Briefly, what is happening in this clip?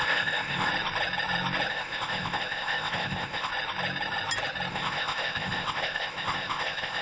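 Bambi battery-powered toy washing machine running with water inside.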